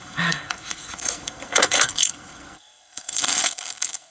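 Handling noise of a camera being pocketed and recording from inside a pocket: several sharp clicks and knocks, a brief drop to near silence a little before three seconds in, then a short burst of fabric rustling.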